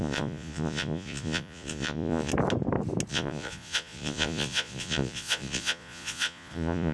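Audi A4 2.5 TDI V6 diesel engine running, heard close at the accessory belt drive and its tensioner pulley, with a quick, irregular train of sharp clicks, about three or four a second.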